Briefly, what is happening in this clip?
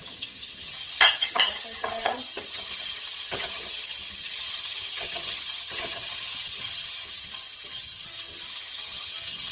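Sliced onion and scotch bonnet pepper sizzling in hot vegetable oil in a frying pan while being stirred.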